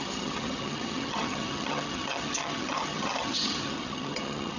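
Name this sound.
computer mouse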